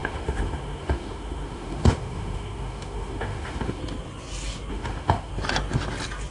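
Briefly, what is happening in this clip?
Scattered clicks, taps and knocks of a hand screwdriver and a plastic power-strip housing being handled on a workbench as the strip's cover is unscrewed and lifted off.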